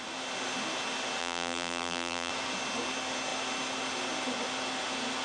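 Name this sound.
power tool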